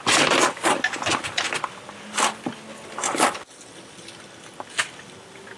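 Wooden spoon knocking and scraping against a stainless steel pot as food is stirred and moved in it: a few short sharp clatters, the loudest just under half a second in, then sparser, quieter taps.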